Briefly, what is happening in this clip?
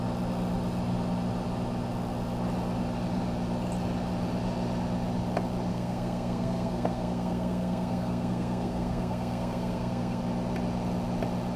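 Aoyue hot air rework station blowing steadily, a constant hum with a rush of air.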